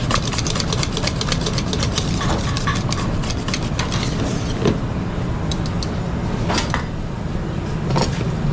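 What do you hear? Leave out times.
Kitchen work: frequent clinks and knocks of metal utensils against pans and dishes over a steady low hum.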